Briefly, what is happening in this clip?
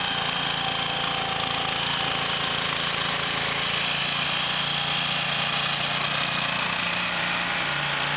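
Blue Bird D110 towed spring-tine dethatcher running, its small petrol engine spinning the tine rotor as it rakes thatch out of the turf, together with the ride-on garden tractor's engine towing it. A steady, continuous engine sound.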